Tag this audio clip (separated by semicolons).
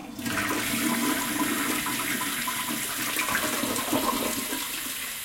bathroom; flush; flushing; restroom; toilet; washroom